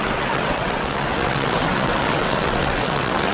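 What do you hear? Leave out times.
Fast, deep stream rushing forcefully under a bridge: a steady, even noise of running water.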